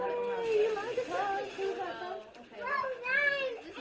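Voices of children and adults talking over one another, fairly high-pitched, with no clear words.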